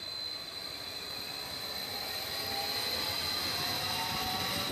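Trenitalia ETR 170 (Stadler FLIRT) electric multiple unit approaching and passing close by, growing steadily louder, with a high steady whine over the running noise. The first sharp wheel knocks over the rail joints start right at the end.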